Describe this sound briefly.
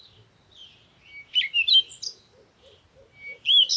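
Bird chirping.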